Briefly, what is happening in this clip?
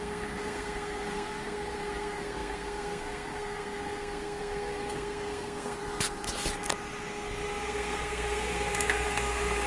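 A homemade chicken-egg incubator running: a steady electric motor hum with two clear steady tones, from its fan and egg-turning roller motors.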